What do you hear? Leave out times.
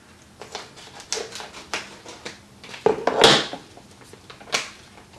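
A paper seasoning packet being snipped open with kitchen scissors and handled, with scattered crinkles, rustles and small clicks.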